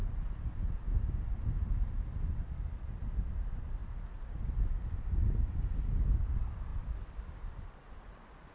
Pikes Peak Greenway Trail, Colorado Springs, CO, USA - Monument Creek on a windy day
Recorded alongside the Eastern side of Monument Creek on a windy day. Used a Zoom H1 recorder. Wind and babbling water can be heard in the soundscape.